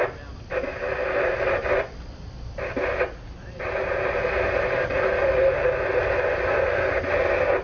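Radio transmission heard through a scanner or two-way radio speaker, with thin, narrow-band audio that drops out briefly three times and cuts off abruptly near the end as the squelch closes.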